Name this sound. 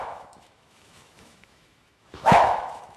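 stretch band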